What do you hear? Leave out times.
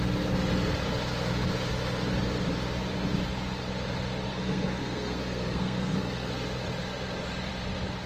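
John Deere tractor's diesel engine running steadily under load while plowing a flooded paddy.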